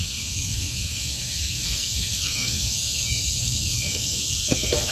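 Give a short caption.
Steady high-pitched insect chorus droning without a break, over a low rumble.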